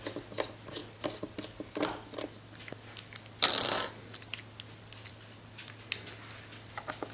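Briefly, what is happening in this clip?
Small clicks and light scrapes of a screwdriver working the cover screws on the underside of a Panasonic CF-29 Toughbook.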